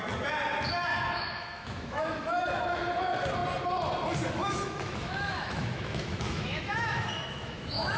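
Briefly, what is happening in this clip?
Basketball game in a large gym: a ball bouncing on the hardwood court, with players' and spectators' voices shouting over the play, all echoing in the hall.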